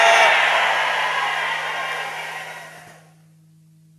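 A church congregation calling out together, many overlapping voices in a reverberant hall. The voices fade out smoothly and are gone about three seconds in, leaving a low steady hum.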